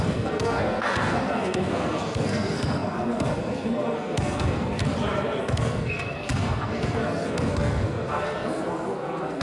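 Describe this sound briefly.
Basketballs bouncing again and again on a sports hall's wooden court, echoing in the hall, under background voices.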